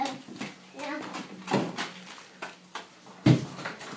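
Light scattered knocks, then a louder thump about three and a half seconds in as garbage is dropped into a plastic barrel.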